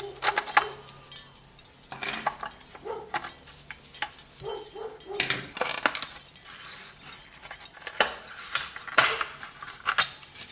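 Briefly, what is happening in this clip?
Small rusty metal and plastic parts of a toy model school bus clinking, clicking and knocking as they are handled and pulled apart by hand.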